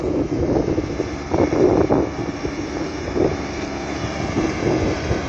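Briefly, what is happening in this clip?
Diesel engine of a Peterbilt semi truck running as the rig pulls away.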